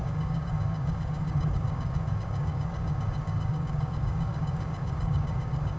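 A steady electrical hum and buzz that starts abruptly a moment in and holds unchanged, low and strong with a thin high whine above it.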